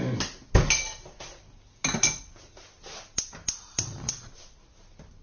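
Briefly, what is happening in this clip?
Stainless-steel pot clinking and knocking on the gas hob.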